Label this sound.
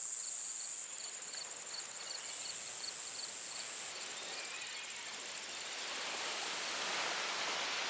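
waves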